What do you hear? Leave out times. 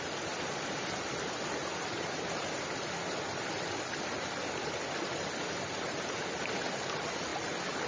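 Shallow stream running steadily over rocks, with splashing as a bunch of fresh herbs is swished and rinsed in the flowing water by hand.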